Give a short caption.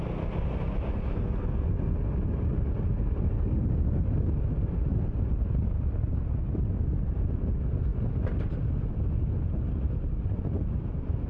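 A motorcycle ridden at a steady speed: wind rushing over the microphone over the low rumble of the engine.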